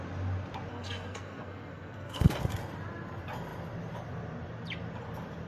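Caged budgerigars giving a few short, falling chirps, with a brief loud clatter about two seconds in.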